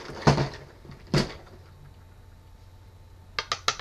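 Small nail-art containers (glitter pots and polish bottles) knocking and clinking as they are picked up and handled: two knocks in the first second and a half, then three quick clicks near the end.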